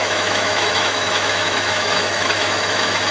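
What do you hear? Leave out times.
Milling machine spindle running, with a small end mill cutting an aluminium cylinder block.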